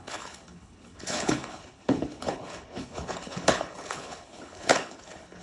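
Cardboard takeaway box and food packaging being handled on a wooden table: rustling with a handful of sharp knocks as things are picked up and set down, the loudest about three and a half seconds in.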